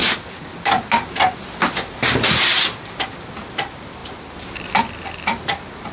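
A single heavy thud, then irregular knocks and scuffing footsteps on a concrete workshop floor, with a short rough scrape a little before the middle.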